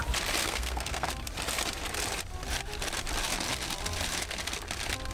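McDonald's paper takeout bag rustling and crinkling as it is rummaged through, over the low steady hum of a running car.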